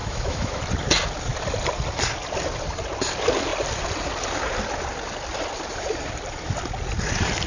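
Wind rumbling on the microphone by the sea, with faint water movement and three light clicks about a second apart in the first few seconds.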